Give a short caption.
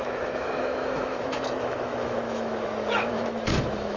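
Car engine running steadily.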